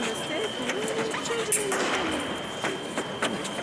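Fencers' footwork: shoes tapping and stamping on the piste in quick, irregular steps as they advance and retreat. Voices talk over it, and a steady high-pitched tone runs underneath.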